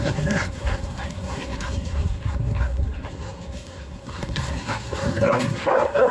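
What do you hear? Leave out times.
Jindo dogs playing, their paws scuffling over dry leaves and dirt.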